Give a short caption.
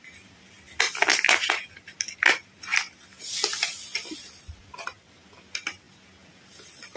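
Small plastic toy medicine bottle handled close to the microphone: scattered sharp plastic clicks and taps.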